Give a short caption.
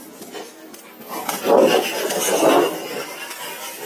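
Rough rubbing and scraping strokes on the weathered wooden planks of a door, irregular and about eight in all.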